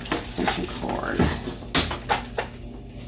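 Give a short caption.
Electrical cords being handled and pulled across a table, with scattered light clicks and knocks of cord and plug.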